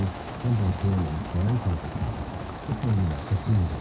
koeln, garage, rain - Köln, garage, rain
Heavy rain on the roof of car garage, inside radio playing.
recorded july 3rd, 2008.
project: "hasenbrot - a private sound diary"